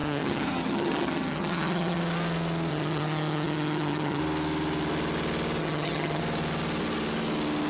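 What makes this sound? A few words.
car engine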